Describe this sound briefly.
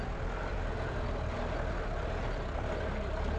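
Jeep engine and road noise heard from inside the vehicle while it drives along, a steady low rumble.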